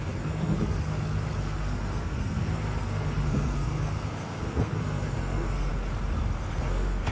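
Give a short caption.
Engine and road noise of a vehicle driving on a rough dirt road, heard from inside: a steady engine drone under a constant rumble, with scattered knocks and rattles from the bumps.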